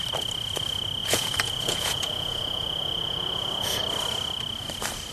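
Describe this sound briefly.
An insect trilling steadily on one high pitch, with footsteps and rustling through soybean plants and dry stalks.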